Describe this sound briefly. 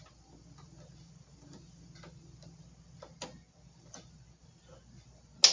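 Clips of an air-cooled VW's inner window weatherstrip being pinched and pressed onto the door's window edge one after another: a run of sharp clicks and snaps with light rubbing.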